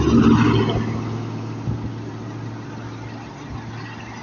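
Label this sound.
vehicle engine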